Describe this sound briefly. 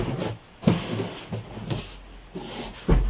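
A cardboard box being handled and set down on a wooden table: a few separate knocks and scrapes with cardboard rustling.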